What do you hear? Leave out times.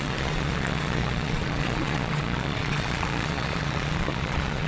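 An engine running steadily with a low, even hum, under a constant rushing noise of wind.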